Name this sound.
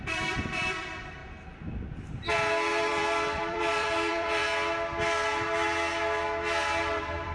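train horn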